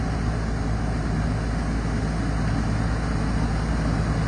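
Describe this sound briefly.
Rice combine harvester's engine running steadily under load while it cuts rice, growing gradually louder as the machine comes closer.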